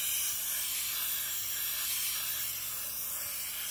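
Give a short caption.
Compressed-air blow gun hissing steadily as it blasts caked dirt out of an electric motor's stator windings.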